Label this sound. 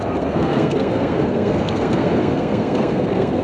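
wind noise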